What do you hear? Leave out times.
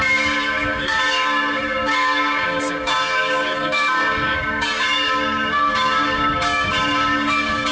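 Full peal of three swinging church bells tuned a', c'' and d'': two cast by St. Florian in 1956 and one by Böhler in 1923. Their strokes overlap continuously and unevenly over a steady low hum.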